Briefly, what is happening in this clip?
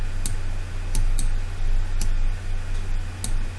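Irregular single clicks of a computer mouse button as vertices are picked and dragged, over a steady low electrical hum.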